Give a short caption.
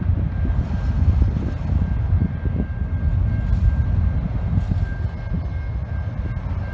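Freight train of autorack cars rolling past, a steady low rumble of steel wheels on the rails, with a thin steady high whine running through it.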